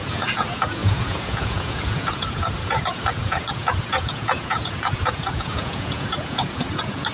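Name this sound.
clicks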